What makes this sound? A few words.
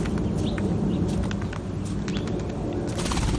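scrub-jay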